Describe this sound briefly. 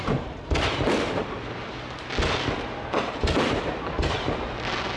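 Aerial firework shells bursting in a rapid, irregular series of loud bangs, more than a dozen, with crackling between them.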